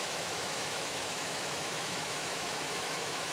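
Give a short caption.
Long train of cement hopper wagons rolling past, a steady loud rush of wheels on rail.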